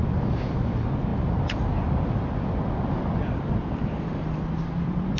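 Steady low rumble of outdoor urban background noise, traffic-like, with wind on the microphone. Two sharp clicks come about one and a half seconds in and again near the end.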